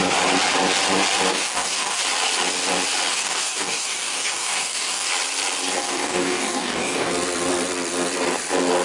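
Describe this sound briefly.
Kärcher K2.900 Silent home pressure washer running: the hiss and spatter of its high-pressure water jet striking a utility sink basin, with the steady hum of the electric pump motor underneath.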